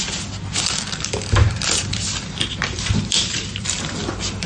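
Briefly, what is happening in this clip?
Scattered small clicks, taps and light rustling of plastic dolls and toy pieces being handled, over a steady low hum.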